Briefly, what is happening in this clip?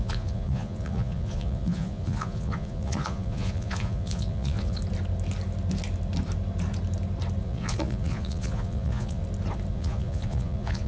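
Silicone spatula stirring a chunky tomato and vegetable sauce in a non-stick frying pan: faint wet squelching with irregular small clicks.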